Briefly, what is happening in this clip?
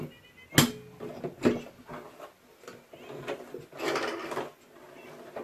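Electric domestic sewing machine stitching in three short runs.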